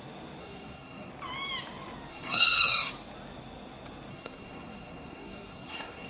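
Tiny kitten mewing as its mother carries it in her mouth: two high, arching cries about one and a half seconds in, the second louder, and a faint one near the end.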